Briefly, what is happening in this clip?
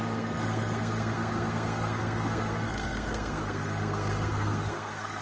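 A Massey Ferguson 135 tractor's Perkins diesel engine runs steadily as the tractor drives along a road.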